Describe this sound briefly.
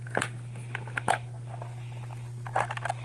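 Clear plastic packaging case being worked open by hand, its tape being pulled: scattered small clicks and scrapes.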